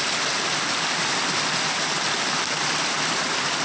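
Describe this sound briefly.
Waterfall and cascading mountain stream rushing over rock.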